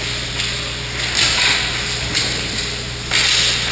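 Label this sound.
ice skates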